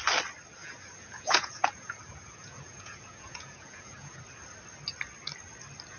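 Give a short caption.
Steady high-pitched drone of insects.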